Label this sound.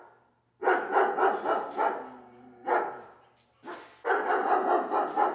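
dog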